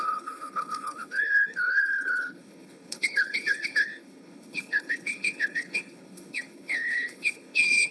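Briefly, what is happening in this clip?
Little Live Pets Secret Sweetie toy songbird whistling and chirping through its small speaker.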